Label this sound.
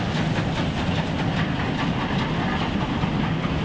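steam locomotive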